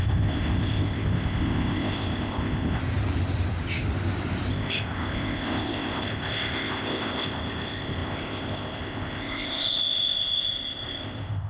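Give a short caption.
Double-stack intermodal freight train rolling past close by.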